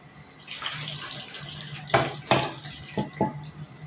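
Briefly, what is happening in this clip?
Tomato sauce pouring and splashing out of a frying pan into a stainless steel tray of stuffed peppers.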